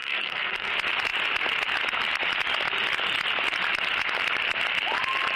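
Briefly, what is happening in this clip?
Audience applauding: a dense, steady patter of many hands clapping.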